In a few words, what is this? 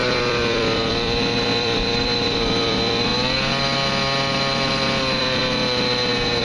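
RC car engine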